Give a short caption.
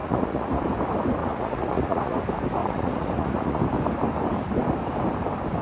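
Wind blowing across the microphone: an uneven low rushing noise that rises and falls slightly, with no distinct events.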